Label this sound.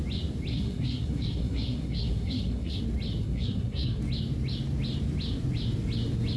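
animal call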